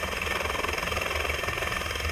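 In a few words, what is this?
helicopter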